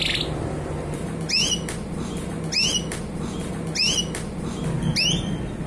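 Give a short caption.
Domestic canary calling.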